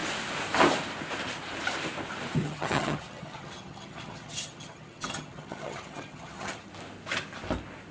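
Nylon jacket rustling as it is handled and laid over an armchair, with a few soft knocks and clicks scattered through.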